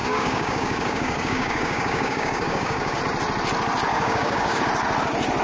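CFMOTO 300NK's single-cylinder engine idling steadily, an even run of quick low pulses.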